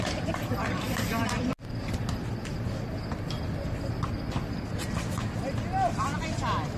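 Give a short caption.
Volleyball rally.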